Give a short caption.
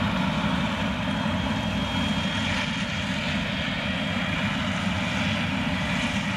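The Claas Jaguar 970 forage harvester's MAN V8 engine running steadily under load while it chops maize, with the drone of the chopper and crop blower.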